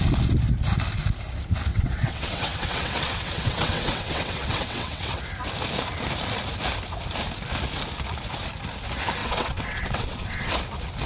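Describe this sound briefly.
Aluminium foil crinkling and crackling as gloved hands pull it open and crumple it back from a roast on a steel tray.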